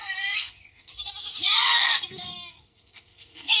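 Ganjam goats bleating twice, each call with a quavering, wobbling pitch. The first tails off early, and the second, louder one comes around the middle.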